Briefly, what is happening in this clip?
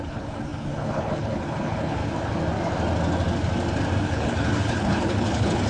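Heritage diesel locomotive running past at low speed, its engine growing louder as it draws near and passes.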